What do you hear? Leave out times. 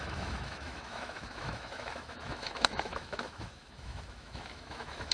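Mountain bike tyres rumbling across a wooden bridge deck.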